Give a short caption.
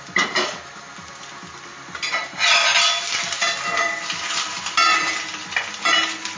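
Egg frying in a Lodge cast iron skillet: a steady crackling sizzle.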